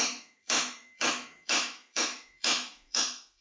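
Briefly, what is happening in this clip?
A hammer tapping a press-fit oil galley plug into the front of a Mazda Miata 1.8 engine block.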